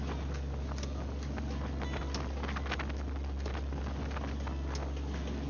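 A passenger ferry's engine drones steadily while wind buffets the microphone in a heavy, constant low rumble.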